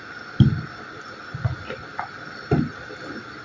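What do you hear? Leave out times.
A pot of water with apple pieces, parsley and bay leaves at a simmer, stirred with a wooden spoon.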